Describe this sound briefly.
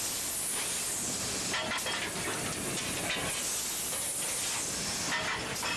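Cab noise of the 2-8-0 steam locomotive No. 40 running: a steady hiss of steam over the rumble and clatter of the engine underway.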